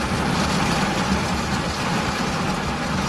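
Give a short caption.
Steady rain falling on a car's windshield and roof, heard from inside the car, with a low steady rumble underneath.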